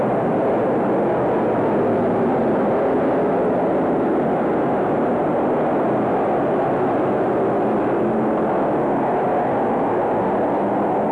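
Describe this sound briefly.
Several stock-car engines racing around a short oval at full throttle, their overlapping notes rising and falling as the cars accelerate and lift through the turns.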